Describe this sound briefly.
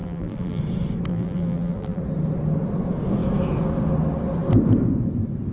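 Road traffic crossing the bridge overhead: a rumble that swells and fades as vehicles pass.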